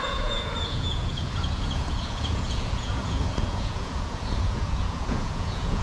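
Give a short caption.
Outdoor ambience among trees.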